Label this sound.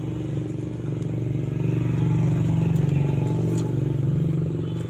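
vehicle engine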